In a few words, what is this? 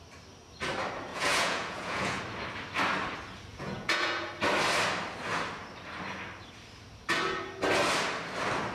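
hammering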